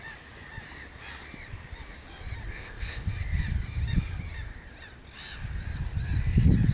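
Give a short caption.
A flock of birds calling continuously, many short overlapping calls.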